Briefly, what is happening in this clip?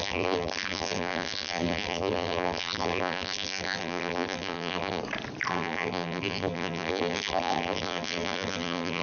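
Close-miked eating: steady chewing with frequent short, sharp crunches as chicken feet and rice with crispy fried catfish are eaten by hand.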